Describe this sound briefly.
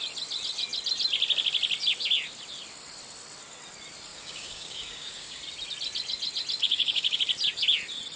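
Tropical forest insects: a steady, rapidly pulsing high-pitched buzz throughout.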